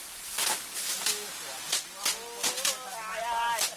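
Sheaves of cut rice beaten against a slatted pole threshing table to knock the grain from the stalks by hand. A series of sharp, irregular whacks, about eight in four seconds, from several people working at once.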